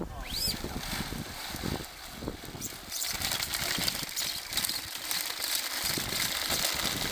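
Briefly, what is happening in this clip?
Bicycle-powered blender whirring steadily as it is pedalled, blending a smoothie of fruit chunks and ice.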